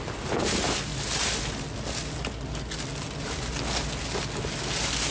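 Rustling of clothes and bag being handled while searching through a shopping bag, with two louder rustles about half a second and one and a half seconds in, then fainter handling.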